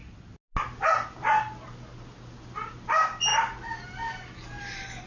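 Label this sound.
animal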